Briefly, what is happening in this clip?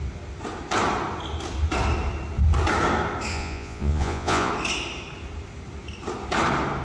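Squash rally.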